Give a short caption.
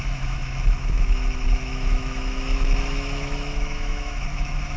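Sport motorcycle engine at speed with heavy wind rush on the microphone. The engine note steps between pitches early on.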